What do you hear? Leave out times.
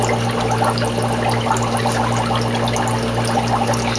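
Water trickling steadily in a reef pond and its algae scrubber, over a steady low hum. Small drips and splashes come as wet algae is pulled off the scrubber by hand and squeezed.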